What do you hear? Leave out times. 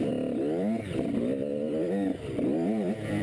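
Enduro dirt bike engine heard close up from the bike itself, revving up and easing off over and over, its pitch rising on each pull through the gears and dropping back as the rider works the throttle over rough trail.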